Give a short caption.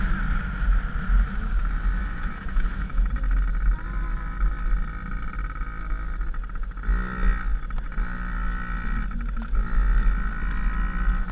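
Dirt bike engine running while riding over grass.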